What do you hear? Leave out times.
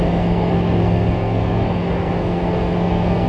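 Rotax 912 Xtra flat-four aircraft engine and propeller running steadily at high takeoff power, a loud even drone through the takeoff roll and climb-out.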